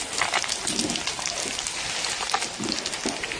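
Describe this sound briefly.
Small fish frying in hot oil in a pan: a steady sizzle with frequent small crackles and pops.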